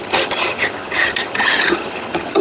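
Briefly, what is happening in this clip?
Kitchen knife slicing and scraping along a flounder fillet on a wooden cutting board.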